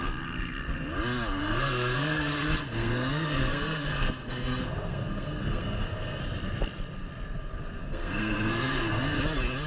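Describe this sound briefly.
Yamaha motocross bike's engine being ridden hard on a dirt track, its pitch climbing and falling again and again as it is throttled and shifted. A few brief lulls where the throttle is shut off.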